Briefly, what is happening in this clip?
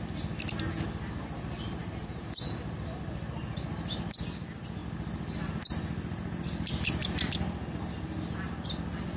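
Male blood-breasted flowerpecker (cabai gunung) calling.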